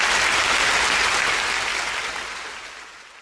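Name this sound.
applause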